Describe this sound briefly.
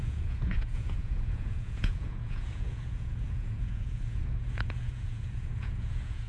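Rigid inflatable boat running at speed: a steady low rumble of the boat's engine and wind on the microphone, with water rushing in the wake. A few sharp knocks cut through it.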